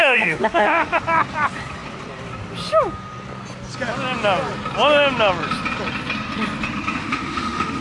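Heavy construction equipment running on a job site, with a steady low engine sound and a thin, steady whine coming in about two and a half seconds in. People talk over it at the start and again in the middle.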